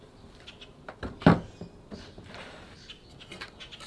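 Handling knocks at a workbench: a router is set down on the plywood bench top with one heavy thump about one and a half seconds in. Lighter clicks and taps of tools and a plywood template come before and after it.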